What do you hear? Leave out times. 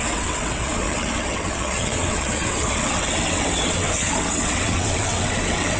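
Diesel engines of ten-wheel dump trucks running steadily.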